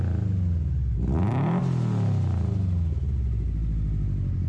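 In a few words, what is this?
car engine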